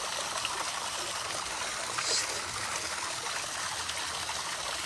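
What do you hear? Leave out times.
Steady rushing of flowing water, like a stream.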